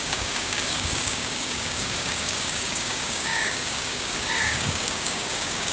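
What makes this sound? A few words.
rain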